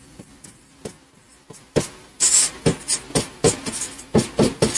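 Pen stylus writing on an interactive whiteboard screen, making short taps and scratchy strokes as words are written by hand. There are only a few faint ticks at first, then about two seconds in a quick, busy run of strokes and taps begins.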